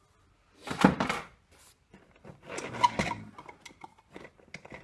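Hand tools knocking and clattering in a tool bag as a hammer is stowed and small plastic drill-bit cases are pulled out: two louder clunks, about a second and three seconds in, then light rattling clicks of the plastic cases.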